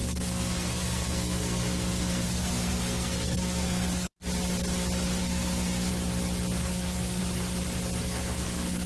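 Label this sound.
tape hiss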